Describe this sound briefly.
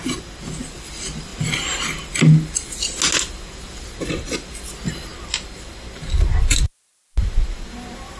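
Screwdriver working small screws out of an antique doorbell's metal base: many light metal clicks and scrapes, with screws and small parts clinking as they are set down on a wooden bench.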